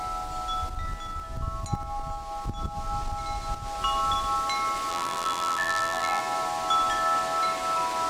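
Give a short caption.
Wind chimes ringing: many overlapping, long-held metallic notes with short higher pings scattered among them.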